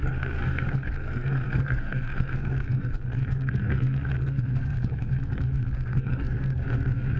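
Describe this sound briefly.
Steady engine and road noise heard inside a moving car's cabin: a constant low drone with a fainter steady hum higher up, unchanging throughout.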